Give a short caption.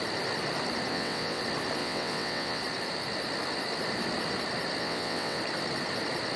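Steady, unbroken chorus of insects, shrill and high-pitched with a very fast pulsing, over an even rushing noise.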